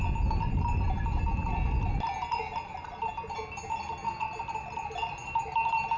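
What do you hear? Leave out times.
Many small livestock bells clanking continuously, as from a herd of goats or sheep on the move.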